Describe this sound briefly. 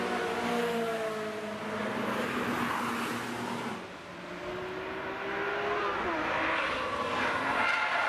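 Cars going by at speed, engine notes rising and falling as they accelerate and pass.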